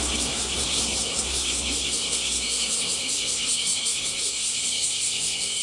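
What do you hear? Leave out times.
Cicadas buzzing steadily with a fast, even pulse.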